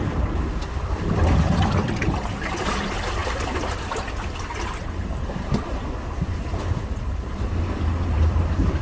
East Pier, Whitby, UK - Breakwater cistern ...
Breakwater cistern ... East Pier Whitby ... open lavalier mics clipped to sandwich box ... small pool between boulders filling up and emptying with a different rhythm to the tide ...
29 August 2017